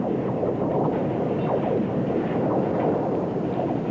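A dense, steady rattling rumble, like a heavy steel-and-concrete structure shaking, added to the archive film of the twisting bridge deck.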